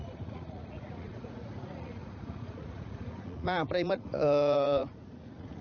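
Steady low background noise with faint distant voices for the first few seconds. Then a voice speaks loudly close to the microphone, stretching one word out for over half a second.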